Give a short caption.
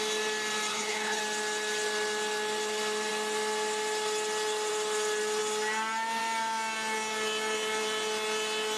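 CNC router spindle cutting wood, a steady whine over cutting noise whose pitch drifts slightly up and down with the load.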